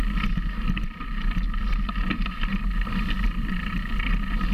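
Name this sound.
vehicle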